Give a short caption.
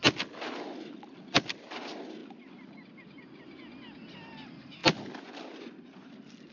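Three shotgun shots fired at teal.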